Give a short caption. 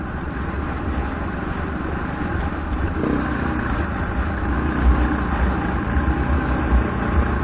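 KTM 690 Enduro's single-cylinder engine running as the motorcycle rides along a dirt trail, slowly getting louder, with a few brief knocks.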